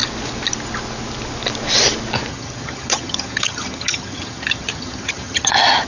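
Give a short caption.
Close-miked eating: crisp crunching and chewing of cold salad vegetables, with scattered clicks of chopsticks and a ladle against dishes.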